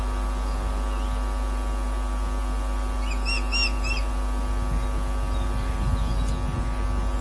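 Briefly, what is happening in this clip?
Ospreys giving short, high chirping calls in clusters of a few at a time, over a steady electrical hum from the nest camera's audio.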